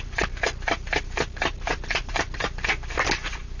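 Tarot deck being shuffled overhand: an even run of crisp card slaps, about seven a second. The run stops shortly before the end as cards fly out of the deck onto the table.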